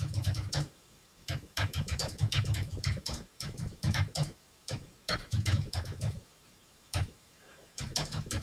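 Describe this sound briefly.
Computer keyboard typing, faint, in quick runs of keystrokes with short pauses between them, about six runs in all.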